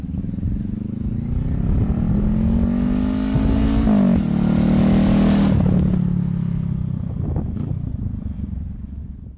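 Motorcycle engine accelerating, its pitch climbing until a gear change about four seconds in. It then runs on with a slowly falling pitch and fades out near the end.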